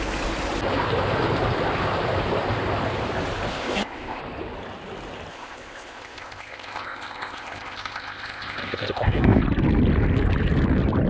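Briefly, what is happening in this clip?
Bicycle tyres rushing and splashing through puddles on a wet road, a steady watery hiss.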